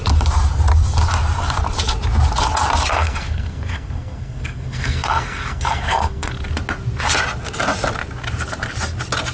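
Bone folder scraping along folded paper in short, irregular strokes, burnishing the creases along score lines, with paper rustling and light taps against the plastic scoring board.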